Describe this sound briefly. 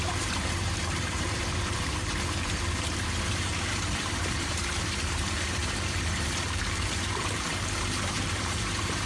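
Water trickling and bubbling steadily in a shallow fish tub fed by a thin tube, over a low steady hum.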